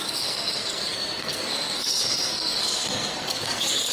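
Basketball game in play: sneakers squeaking on the court floor and a ball being dribbled, with a couple of bounces about three seconds in, over a steady arena crowd murmur.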